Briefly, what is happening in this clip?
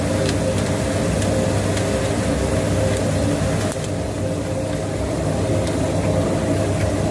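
Puffed-rice (muri) making machine running steadily while rice is fed through it.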